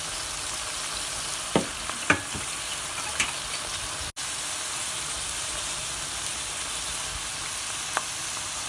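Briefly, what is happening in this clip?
Onion, garlic and tomato paste sizzling steadily as they sauté in a metal pan, with a few short clicks and scrapes of a spatula against the pan.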